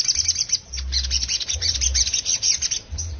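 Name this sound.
sunbird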